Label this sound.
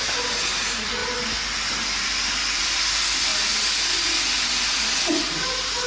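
hiss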